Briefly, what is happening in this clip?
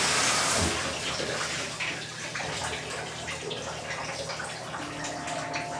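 Water running as a steady hiss, under a film score.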